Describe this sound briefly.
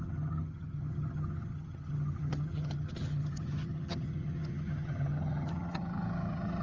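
Off-road buggy's engine revving as it drives on dirt.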